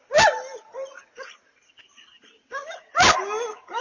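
A dog barking: two loud, sharp barks about three seconds apart, with softer pitched calls between them.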